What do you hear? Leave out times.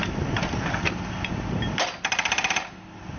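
Hydraulic breaker hammering into asphalt with a rapid stream of chisel strikes, stopping and restarting several times, over the steady drone of the carrier machine's engine. The hammering breaks up the pavement around a drain grate.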